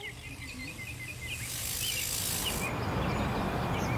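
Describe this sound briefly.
Outdoor ambience fading in: small birds chirping in short, repeated phrases over a steady low hum.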